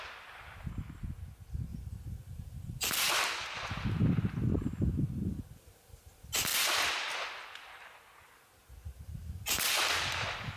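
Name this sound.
air pistol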